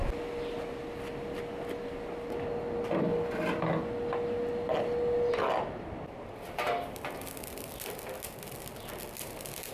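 Handling and a few knocks over a steady tone for several seconds, then a dense patter of small ticks as salt is poured in a stream onto an iron plate on the stove. The salt layer keeps the tomato paste from splashing or catching on the bottom of the pan.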